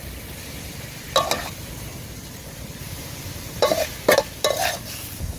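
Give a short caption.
Wooden spatula scraping and knocking against a metal wok.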